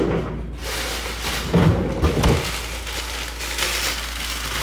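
Knocks and thuds of a kitchen door or drawer being opened and shut, sharpest about two seconds in, then a rustling hiss building near the end as a plastic bag of ice is handled.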